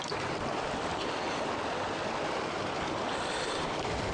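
Shallow, rocky mountain creek running over stones in riffles: a steady rushing of water.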